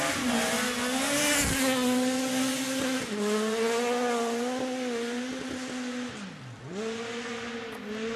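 Honda Civic rally car's engine revving hard through a gravel bend, its pitch rising and falling with gear changes and a deep drop and climb about two thirds of the way in, growing fainter as the car pulls away. The sound cuts out for a moment near the end.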